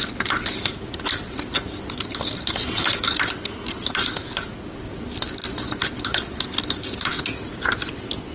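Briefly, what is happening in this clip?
Glue slime being stirred and worked in a plastic cup with a flat stick.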